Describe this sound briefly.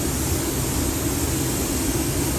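Gravity-feed paint spray gun hissing as clear coat is sprayed on.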